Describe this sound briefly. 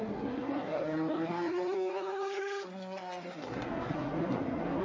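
Historic touring and sports racing cars at racing speed on a circuit.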